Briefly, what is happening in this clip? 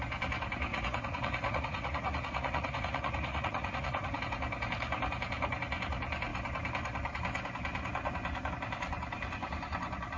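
Rotating-globe mechanism of a 1976 Schlitz lighted beer sign running, with a faint steady ticking like an old wind-up alarm clock over a low hum; the seller takes the ticking to be probably normal for its design and age.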